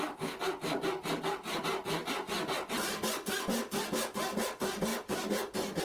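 Hand saw cutting oak by hand in quick, even back-and-forth strokes, about five a second, sawing the shoulder of a cross-lap joint.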